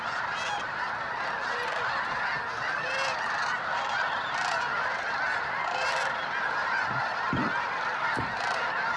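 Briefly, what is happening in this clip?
A huge flock of snow geese calling all at once: a dense, unbroken chorus of overlapping honks.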